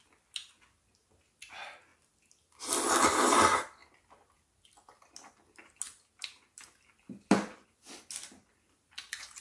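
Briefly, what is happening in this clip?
Eating sounds: clam knife-cut noodles (bajirak kalguksu) slurped in several short bursts.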